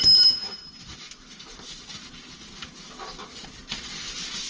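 A single metallic clink with a short ring, a third of half a second in, as a metal tool or part is knocked or set down; faint rustling and scraping follow.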